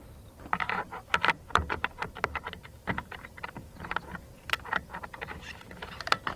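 Irregular run of sharp metallic clicks and knocks from hands working a scoped hunting rifle's action, starting about half a second in and stopping shortly before the end.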